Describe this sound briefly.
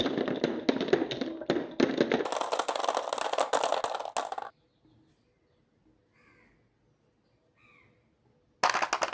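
Many glass marbles rolling down a grooved wooden wave track and clattering into a plastic toy truck bed, as a dense stream of rattling clicks with a ringing tone in the first part.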